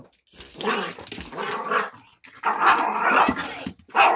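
Frightened small dog growling in three long, loud stretches as it resists being handled.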